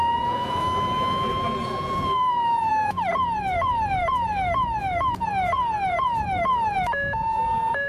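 Ambulance siren: a long slow wail that rises and then falls, switching about two and a half seconds in to a fast yelp of repeated falling sweeps, about two a second, and ending on a steady tone, over road traffic noise.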